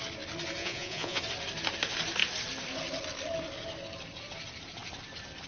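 Pink Himalayan crystal salt sprinkled from a bag onto mackerel on aluminium foil: a soft, even hiss of many tiny grain ticks that slowly fades toward the end.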